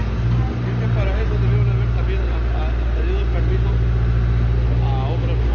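Several people talking at once, overlapping and indistinct, over a loud, steady low rumble.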